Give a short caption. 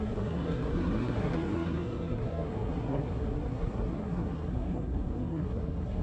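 Midtown Manhattan street traffic.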